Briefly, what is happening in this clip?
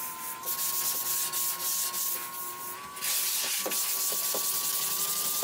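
Hand sanding a walnut end grain cutting board's edges with a sanding sponge, easing them to a faint 45 degree fillet: faint, repeated rasping strokes of abrasive on hardwood. The strokes pause briefly a few times.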